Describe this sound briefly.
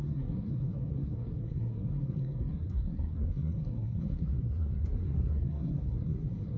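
Steady low rumble of a car in motion, heard from inside the cabin: tyre and engine noise.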